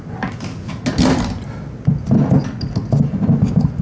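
Small clicks and knocks of hands and tools handling a 1/4" TRS plug held in a soldering stand, with one louder scrape about a second in and a run of light knocks after it.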